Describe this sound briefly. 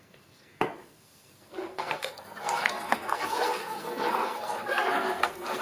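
A metal spoon stirring thin buttermilk-and-gram-flour kadhi batter in a metal pan: sloshing liquid with the spoon scraping and clicking against the pan.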